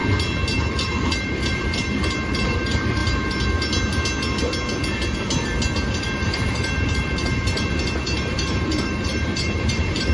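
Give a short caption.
Freight train of tank cars rolling steadily over a street grade crossing: a continuous low rumble with wheel clatter. Over it, a mechanical crossing bell rings as steady high tones.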